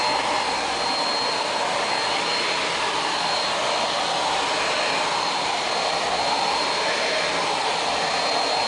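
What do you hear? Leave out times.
Vacuum cleaner running steadily with a high whine, its floor nozzle drawn over a tiled floor picking up dry dust and debris.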